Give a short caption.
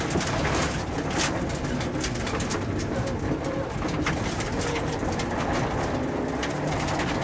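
Mitsubishi Lancer Evolution rally car at speed on a gravel stage, heard from inside the cabin: its turbocharged four-cylinder engine running hard with the pitch rising and falling through the gears, over a constant clatter of gravel striking the underbody and wheel arches.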